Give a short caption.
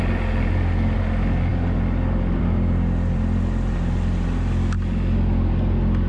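Johnson 35 hp two-stroke outboard motor running under way at speed.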